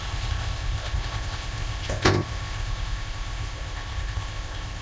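Butter, chopped vegetables and crawfish tails sizzling quietly in a frying pan, a steady fine hiss over a low hum. A single sharp knock about two seconds in.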